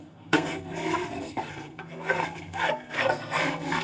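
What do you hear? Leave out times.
Metal ladle stirring and scraping milk in an aluminium pot.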